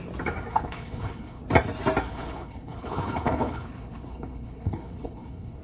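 Silicone spatula stirring a thick buttermilk glaze in a saucepan, with a few short scrapes and light knocks against the pan.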